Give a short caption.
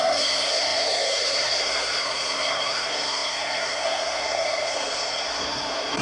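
Harig Super 612 surface grinder's three-phase spindle motor, fed from a VFD, running with a steady whine.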